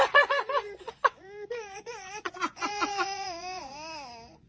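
A quick run of high-pitched laughing syllables, then a baby crying in long wavering wails that stop just before the end.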